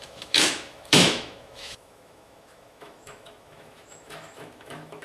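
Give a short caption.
CNC router spindle running steadily while cutting a profile out of a sheet, with a tone that slides up and down as the machine moves.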